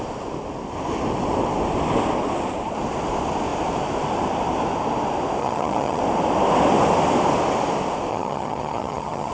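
Shore break: small waves breaking and washing up the sand in a steady rush of foam, the wash swelling loudest about six and a half seconds in.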